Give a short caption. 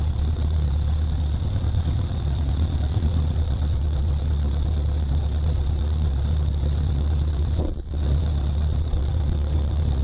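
Small airplane's engine running steadily at low power during taxi, with propeller and wind noise.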